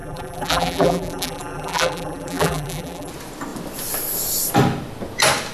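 Footsteps and a door being opened and shut: a series of short knocks and clicks, with a brief high swish a little before the end.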